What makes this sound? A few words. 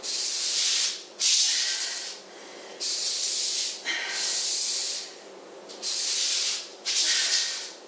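exercise slider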